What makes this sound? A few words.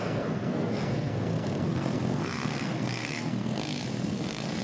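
pit bike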